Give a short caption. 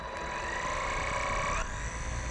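Small RC airplane's motor heard close up from a camera on the airframe.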